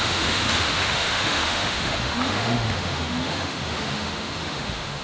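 Shallow stream water rushing across a cobbled ford as a car drives through it, its tyres splashing. The rush is steady and eases a little over the last seconds.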